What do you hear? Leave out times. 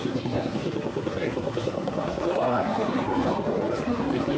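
An engine running steadily, with a fast even pulse, under the chatter of many voices.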